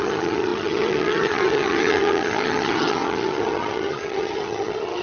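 A pack of 600cc micro sprint cars racing together, their motorcycle-derived engines running at high revs, several pitches overlapping and rising and falling as the cars go through the turn.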